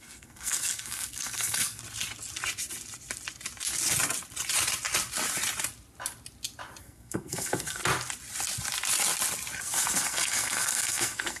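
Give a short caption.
Padded paper mailer being torn open and crinkled by hand, in irregular bursts of tearing and rustling with a few sharp clicks.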